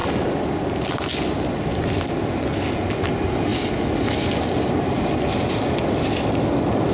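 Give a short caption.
Soft, irregular footsteps on dry garden soil over a steady outdoor background noise, with a few scattered faint ticks.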